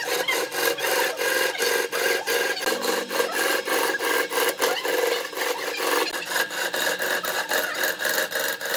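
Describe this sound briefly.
Wood lathe turning.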